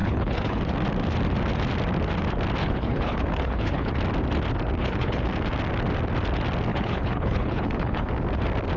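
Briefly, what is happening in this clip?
Passenger cars of a train rolling past close by: a steady rumble of steel wheels on the rails with many small clicks, under heavy wind noise on the microphone.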